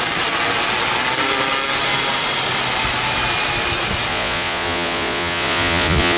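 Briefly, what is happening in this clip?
Conrad 450 quadrocopter's four electric motors and propellers whirring in flight, a hissing buzz whose pitch bends up and down and whose level rises and falls as it manoeuvres. A few low thumps sound over it.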